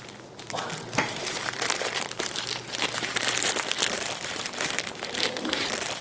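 Plastic wrapper of a Richeese cheese instant-noodle packet and its foil seasoning sachets crinkling and rustling as they are handled and pulled about. It is a dense run of small crackles with no pause.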